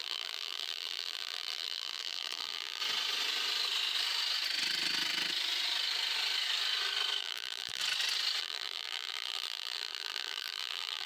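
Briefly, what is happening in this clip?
A few light knocks.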